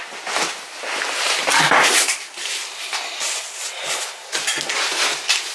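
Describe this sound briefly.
Cardboard box being handled and set down: scattered scrapes, rustles and light knocks.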